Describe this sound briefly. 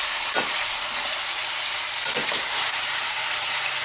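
Chicken pieces and sliced onions sizzling as they fry in olive oil in a stainless steel pan.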